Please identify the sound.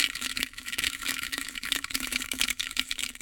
Sound effects > Objects / House appliances
Shaking the nespresso cups inside their box :)
coffee, cups, nespresso